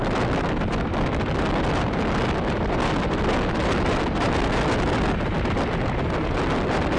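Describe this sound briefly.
Wind rushing and buffeting over the microphone of a car moving at highway speed, with the rumble of the road and traffic beneath. The noise is loud and steady, flickering in short gusts.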